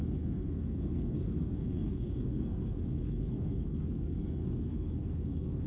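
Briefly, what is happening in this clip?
Steady low rumble of a Boeing 737-800's passenger cabin in flight: the engines and the air rushing past the fuselage, heard from a window seat in the rear half of the cabin.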